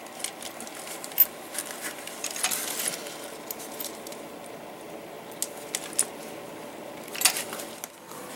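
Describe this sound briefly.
Hand leatherworking sounds: a knife scraping and cutting leather, with scattered small clicks and handling noises.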